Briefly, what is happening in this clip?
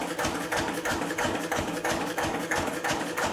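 1953 Lister CS 3.5 HP single-cylinder diesel stationary engine running steadily, its firing strokes making a rapid, even beat.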